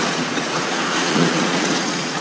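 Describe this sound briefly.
Steady rushing water noise from an underground lake.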